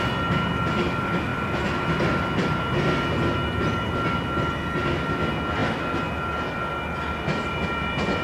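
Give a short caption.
Union Pacific freight train rolling past, its wheels clicking and clattering over the rail joints, with a steady high whine over the rumble.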